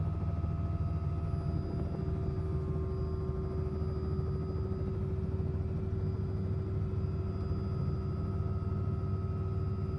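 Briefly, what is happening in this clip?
Helicopter engine and rotor running, heard from inside the cabin: a loud, steady drone with thin steady whining tones above it.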